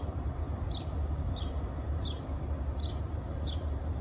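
A bird repeating a short, high call that drops in pitch, about three calls every two seconds, over a steady low rumble.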